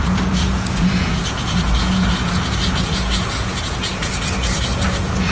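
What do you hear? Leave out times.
Stiff, splayed watercolour brush dabbing and scratching on paper to stipple tree foliage: a faint, irregular run of small taps and scrapes.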